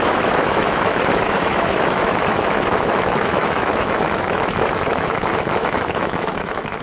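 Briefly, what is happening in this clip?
Theatre audience applauding steadily.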